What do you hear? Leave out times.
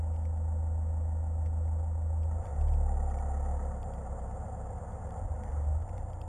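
A car driving, its engine and tyres heard as a steady low rumble through a camera mounted on the hood.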